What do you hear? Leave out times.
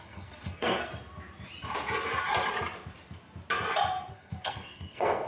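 Boiled rajma with its cooking water poured into a pressure cooker over the fried masala, a watery splashing.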